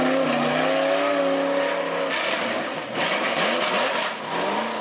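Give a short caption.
Mud bog truck engines revving hard, their pitch rising and falling.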